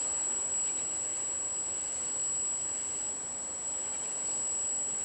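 A 3D printing pen running against a moped's plastic mount as it lays down molten plastic: a constant thin, high-pitched whine over a steady hiss of outdoor wind.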